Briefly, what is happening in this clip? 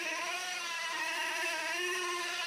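Radio-controlled car's motor revving up and down as the car drifts and spins on snow.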